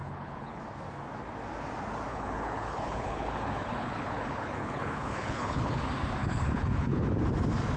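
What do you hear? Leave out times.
Street traffic.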